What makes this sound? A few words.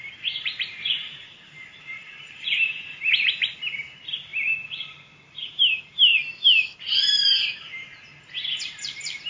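songbird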